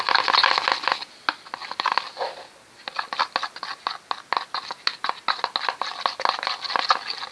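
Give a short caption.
A pencil stirring sticky glitter glue in a plastic bowl.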